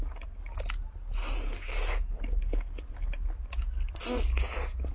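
Close-up mouth sounds of biting into and chewing a soft filled bun, several irregular bites and chews in a row, over a steady low hum.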